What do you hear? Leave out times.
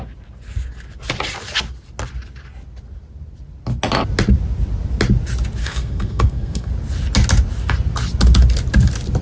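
Typing on a MacBook Air laptop keyboard: quick, irregular key clicks in bursts.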